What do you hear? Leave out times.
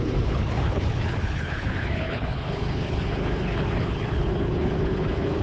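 Go-kart engine running at racing speed, with a heavy low rumble underneath.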